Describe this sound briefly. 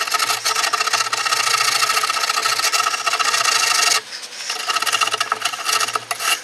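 Hand tool scraping and rasping soft kiln insulation board, in long scraping passes broken by pauses.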